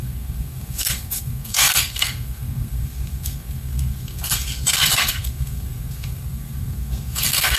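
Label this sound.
paint marker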